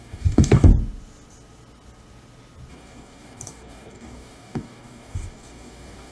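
Computer keyboard and mouse clicks: a quick cluster of loud clacks and knocks about half a second in, then a few faint single clicks.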